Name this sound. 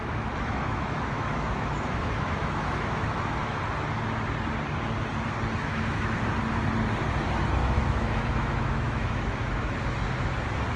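traffic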